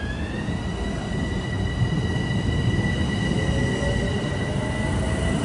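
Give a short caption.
Long Island Rail Road electric multiple-unit train pulling out of the station. Its motor whine rises in pitch as it accelerates, over the rumble of its wheels. The sound fades as the train leaves.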